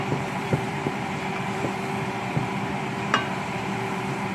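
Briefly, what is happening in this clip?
Wooden spoon stirring bubbling butter and flour in a saucepan, with sharp irregular taps as it knocks against the pot, over a steady sizzle and a constant hum.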